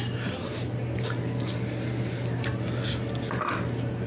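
A spoon clinking and scraping against a ceramic bowl of food, a sharp click at the start and a few lighter ones, with a louder one near the end, over a steady low hum.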